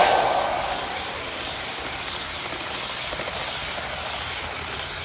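HO scale Amtrak Cascades passenger train rolling past on sectional track: a steady hissing rattle of small metal wheels on the rails. It is loudest right at the start as the locomotive goes by, easing within the first second, then steady as the coaches pass.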